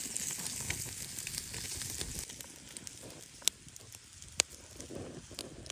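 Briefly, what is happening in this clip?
Open wood fire crackling, with a few sharp pops, under a whole fish sizzling on a wire grill grate.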